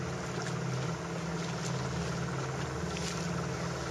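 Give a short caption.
Boat engine running steadily with a low hum, under a wash of water and wind noise with a few brief hissing swishes.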